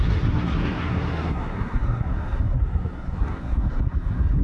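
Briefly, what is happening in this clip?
Heavy diesel engines of BM-30 Smerch rocket launcher trucks running as they drive, with wind on the microphone.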